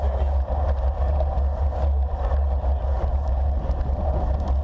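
Wind rushing over the microphone of a handlebar-mounted camera on a road bike at speed, a heavy, steady low rumble with no break.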